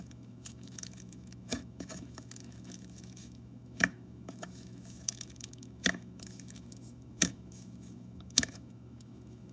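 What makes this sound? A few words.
slime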